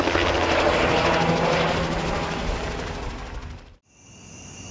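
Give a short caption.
Medical helicopter's rotor and turbine running close by.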